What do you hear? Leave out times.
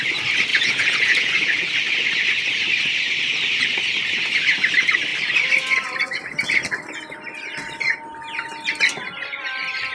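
A big flock of Golden Misri chicks peeping and chirping all at once in a dense, constant high-pitched chatter.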